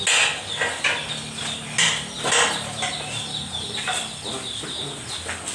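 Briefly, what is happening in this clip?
Hand tools and metal parts clinking and knocking while a wheel is fitted to a homemade mini jeep's frame: scattered sharp clinks.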